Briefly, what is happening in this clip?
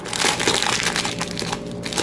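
Plastic wrapper of a 1993 Fleer football card pack crinkling and tearing as it is peeled open and the cards are pulled from it, in about four short bursts.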